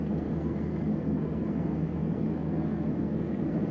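Camper van driving steadily, its engine and tyre noise a constant low drone heard from inside the cab.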